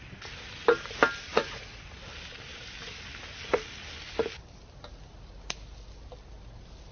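Onions, garlic and ginger sizzling in a large Finnish wilderness frying pan over a campfire, stirred with a wooden spatula that knocks against the pan several times. The sizzling drops to a quieter background about two-thirds of the way through.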